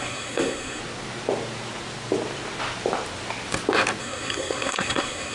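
Footsteps on a tile floor, roughly one step every three-quarters of a second, with a sharper click about four and a half seconds in, over a faint steady hum.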